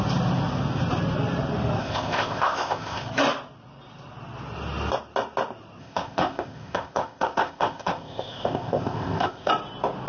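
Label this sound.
clutch cover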